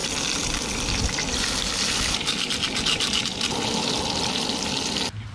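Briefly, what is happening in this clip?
Two bream frying in oil in a skillet on a propane camp stove: a steady sizzle.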